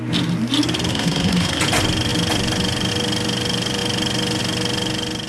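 Film projector running, with a steady whirring clatter over a low hum. A rising whine comes as it speeds up about half a second in, a few sharp clicks follow, and it cuts off suddenly near the end.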